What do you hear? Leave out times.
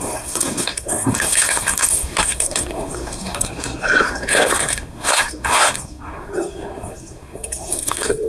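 Hands crushing and crumbling dry, gritty red dirt clumps in a plastic bowl: irregular crunching and crackling as the lumps break apart.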